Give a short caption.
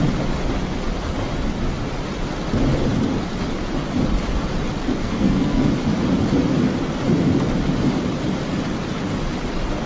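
Steady rain with rolling thunder.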